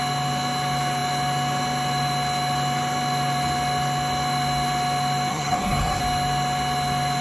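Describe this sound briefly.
HumminGuru ultrasonic vinyl record cleaner in its drying stage, its fans running at full speed: a steady hum with several high whining tones on top.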